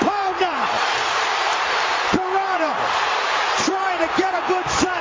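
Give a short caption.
Fight broadcast audio: raised voices yelling over an arena crowd's noise, with repeated sharp slaps of punches landing during ground-and-pound.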